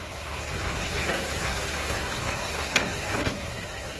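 Tractor diesel engine idling with a steady clatter; two brief knocks about three seconds in.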